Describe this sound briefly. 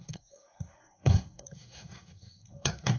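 Knife chopping down on a cutting board while trimming chicken feet: a few separate thuds.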